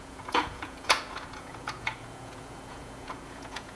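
A few faint, sharp clicks and taps of hard plastic toy parts being handled, the clearest about half a second and a second in, as a wing of a 1984 Hasbro G.I. Joe Cobra Rattler is set into its fuselage.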